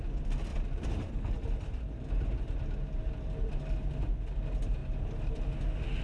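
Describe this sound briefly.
Ford F-700 dump truck driving on a gravel road, heard from inside the cab: a steady low engine drone with frequent sharp rattles and knocks from the truck and the gravel.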